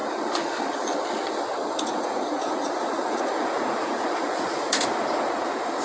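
Light metal clicks and taps of a small hand tool and valve collets against a 4D56U diesel cylinder head as the collets are flicked out, over a steady hiss. The loudest click comes about five seconds in.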